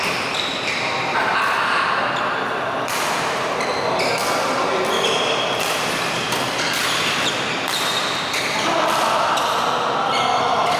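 Badminton rally: sharp cracks of rackets hitting the shuttlecock, with short squeaks of court shoes on the mat, over background voices in the hall.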